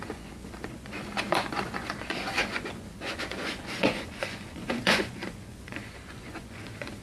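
Cardboard box insert being handled as the twist ties holding a small RC crawler's wheels are undone: light scraping and rustling, with three sharp clicks or knocks, the loudest about four and a half seconds in.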